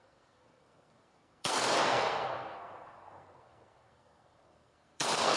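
Two 9mm Beretta 92FS pistol shots about three and a half seconds apart, each a sharp crack followed by a long echoing decay.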